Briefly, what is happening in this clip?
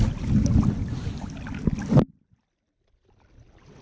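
Shallow river water splashing and churning around a hooked king salmon and a wading angler, with wind buffeting the microphone.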